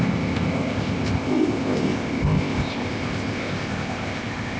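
Street ambience under a concrete building: a steady low rumble with a thin high hum running through it, and faint bird calls like a pigeon cooing.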